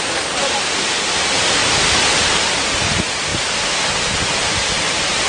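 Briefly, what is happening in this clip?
Shiraito Falls, many thin curtains of water pouring down a rock cliff into a pool, making a steady, loud rush of falling water.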